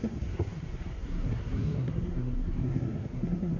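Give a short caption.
Ford Falcon BF Mk II ute's engine running, heard from inside the cabin, with a continual low thuddy, shaky knocking that can also be felt through the power steering.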